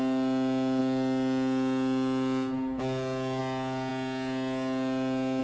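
Sibir Novosibirsk's goal horn sounding a loud, steady, low note. It breaks off briefly about two and a half seconds in, then blasts again.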